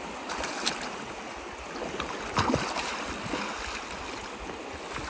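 Steady rush of river current, with brief splashes about a second in and louder ones near the middle as a hooked steelhead thrashes in a landing net.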